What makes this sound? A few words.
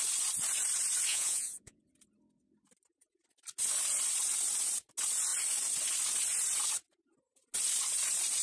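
spray gun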